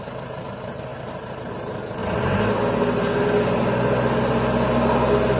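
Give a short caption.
Truck engine running to power a truck-mounted hydraulic crane as it lifts a teak log, its speed rising and falling several times with the lifting.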